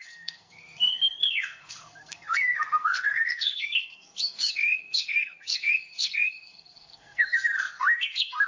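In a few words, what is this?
shama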